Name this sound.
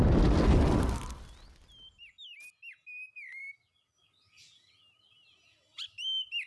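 magpie-robin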